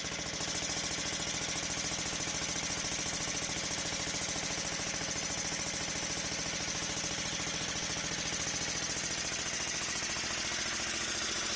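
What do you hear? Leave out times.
Single-cylinder 16 hp Briggs & Stratton cast-iron-bore engine driving a 4,000-watt generator.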